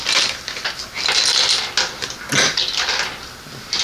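Small plastic construction-figure pieces clicking and snapping as they are handled and pressed together, the sharpest click about two and a half seconds in, with a short rustle shortly before it.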